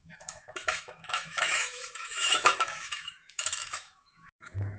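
Steel spoon stirring liquid jelly mixture in a stainless steel bowl, clinking and scraping against the bowl's sides in irregular strokes.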